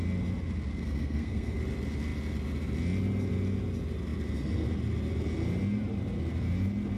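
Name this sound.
race car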